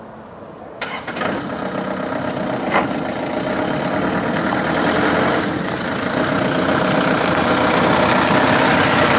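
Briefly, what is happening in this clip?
A motor engine passing by.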